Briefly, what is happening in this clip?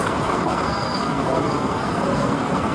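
2000 class rail motor running on curving track, its wheels squealing in one steady tone over the rumble of the wheels and railcar.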